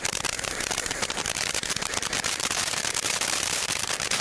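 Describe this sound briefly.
Hypnotical ground fountains burning, a spray of sparks hissing.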